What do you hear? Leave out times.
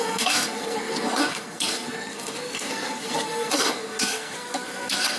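Metal spatula clinking and scraping against an aluminium wok in irregular strokes as chicken in sweet soy sauce is stirred, with a steady sizzle from the simmering sauce underneath.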